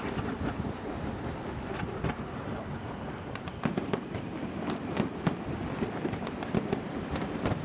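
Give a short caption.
Aerial fireworks show: a dense, continuous barrage of shell bursts, with many sharp bangs over a rapid crackle.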